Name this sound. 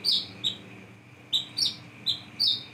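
sunbird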